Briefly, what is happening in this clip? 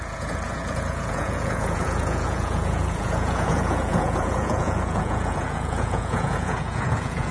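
Tractor diesel engine running under load while pulling a Narmada rotavator, its rotary blades churning dry soil.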